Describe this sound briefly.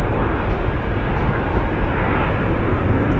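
Four General Electric CF6-80C2 turbofans of a Boeing 747-400 freighter running at climb power just after take-off, a steady jet roar that slowly fades as the aircraft climbs away.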